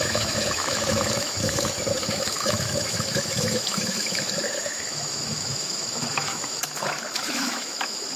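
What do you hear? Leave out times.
Water poured from a bucket into the priming port of a small petrol-engine water pump, splashing for most of the first two-thirds.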